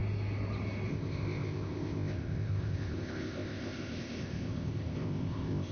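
Steady low drone of a running engine.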